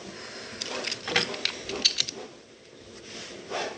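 Clicks and taps of a toy train's body being handled and set down on a table: a quick cluster of sharp clicks about a second in, then a softer knock near the end.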